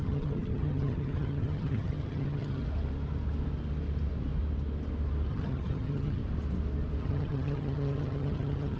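Large passenger ship's engines giving a steady low drone while it manoeuvres slowly in harbour, with a faint steady hum running over the rumble.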